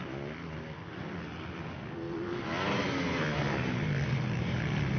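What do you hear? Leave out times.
450cc motocross bikes racing, their engines revving up and down through the gears.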